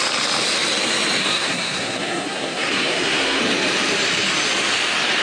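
Model railway train running past: a model diesel locomotive's electric motor whirring and its wheels running on the rails, with a high whine that fades about half a second in. Steady hall hubbub runs underneath.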